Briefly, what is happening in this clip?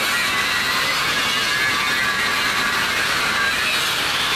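Handheld angle grinder grinding down welds on steel box section: a steady high whine with a rasping scrape.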